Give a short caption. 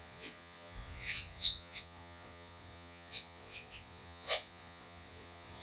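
Kittens crunching dry kibble from plastic bowls: faint, scattered clicks.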